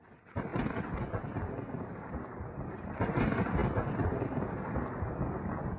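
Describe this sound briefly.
Thunder with rain.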